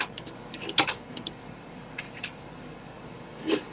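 Light computer keyboard keystrokes and mouse clicks: a scattered handful of short clicks, most of them in the first second and a half, with a few more later.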